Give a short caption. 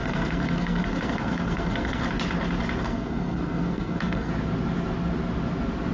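Old black domestic sewing machine stitching a seam.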